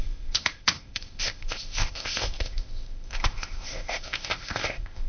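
Paper banknotes rustling and a clear plastic binder envelope crinkling as bills are handled and slid into it, in a run of short crackles.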